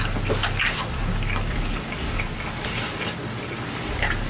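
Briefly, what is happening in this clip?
A person chewing food with the mouth closed: short wet mouth clicks and lip smacks at an irregular pace.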